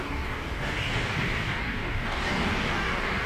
inside of the kathedral, after the celebration
9 June 2010